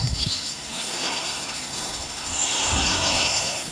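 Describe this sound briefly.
Alpacas humming: several pitched calls that rise and fall.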